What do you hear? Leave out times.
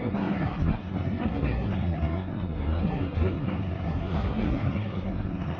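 Diesel-hauled freight train passing, its wagons' wheels clattering over the rail joints in a steady clickety-clack, with a few brief high wheel squeaks.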